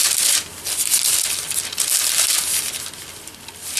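Thin Bible pages being leafed through, a papery rustling and crinkling in quick irregular strokes, busiest over the first two and a half seconds, then thinning out.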